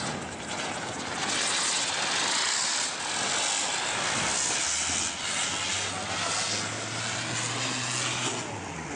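Ground spinner firecracker (chakri) spinning and spraying sparks: a steady, loud hissing whoosh that swells and eases a little as it spins.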